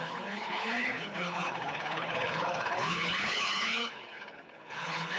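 Several 1:5 scale Losi RC rally cars racing, their small two-stroke petrol engines buzzing and revving up and down in pitch as they drive the track. The engines fade a little after three and a half seconds in, then pick up again.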